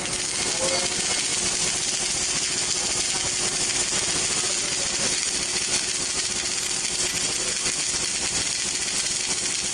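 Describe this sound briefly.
MIG welding arc on steel (CO2-shielded wire feed) burning continuously: a steady, unbroken crackling buzz as the wire feeds into the weld pool.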